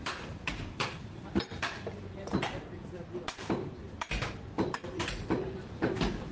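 Heavy butcher's cleavers chopping beef on thick wooden stump chopping blocks: sharp chops about three a second at an uneven pace.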